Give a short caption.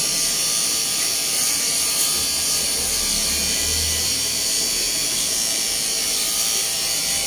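Corded electric pet clipper running steadily as it trims the fur on a dog's face.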